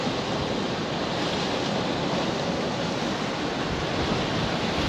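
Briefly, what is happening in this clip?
Steady wash of sea waves, mixed with wind noise on the microphone, rising a little and easing back without a break.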